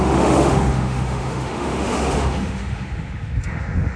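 A motor vehicle's engine hum and rushing road noise, swelling about half a second in and then slowly fading as it passes.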